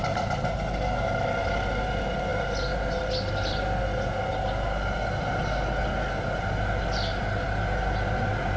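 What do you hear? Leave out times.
Steady background hum with several whining tones.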